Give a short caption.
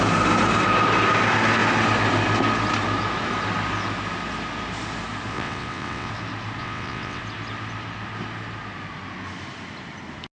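Diesel multiple-unit passenger trains at station platforms.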